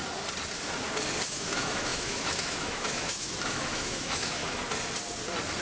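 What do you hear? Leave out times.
Victorian steam pumping engine running slowly.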